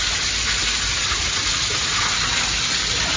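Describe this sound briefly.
Water spraying steadily from a garden hose and splashing onto a concrete pen floor and a pig's back.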